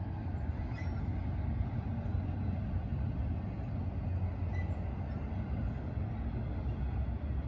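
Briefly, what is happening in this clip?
Double-stack intermodal freight train's container cars rolling over a bridge: a steady low rumble of wheels on rail.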